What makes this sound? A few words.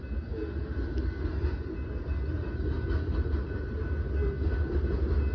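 freight train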